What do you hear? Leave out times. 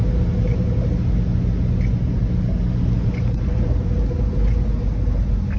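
Steady low rumble of a Delica van's engine and tyres, heard from inside the cab while it drives along a flooded, rain-wet road. There is a faint steady whine and a few light ticks.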